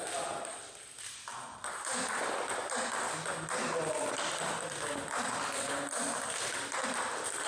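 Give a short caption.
Table tennis balls being struck by paddles and bouncing on the table in quick succession during practice hitting, a steady stream of sharp clicks with brief lulls a few times.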